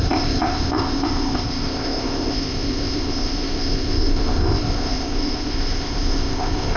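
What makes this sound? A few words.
RC airplane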